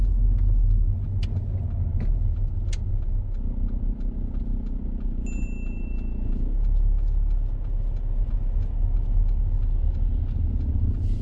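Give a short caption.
A car's cabin noise while driving: a steady low rumble of engine and road.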